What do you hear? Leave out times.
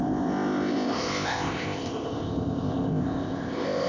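Sports cars passing at speed on a race track, engines running hard.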